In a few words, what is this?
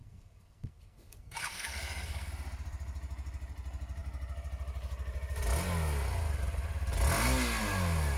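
motorcycle engine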